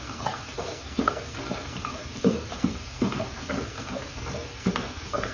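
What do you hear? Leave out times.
Bathroom faucet running steadily into the sink.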